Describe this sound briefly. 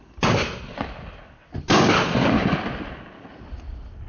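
4-inch canister firework shells fired one after another from a mortar tube.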